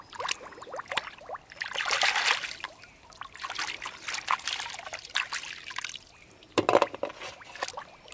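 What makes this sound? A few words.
water sloshing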